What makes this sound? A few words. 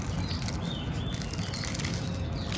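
kachori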